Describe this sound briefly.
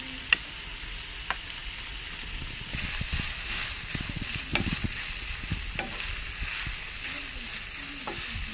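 Ground meat frying and sizzling in a nonstick pan.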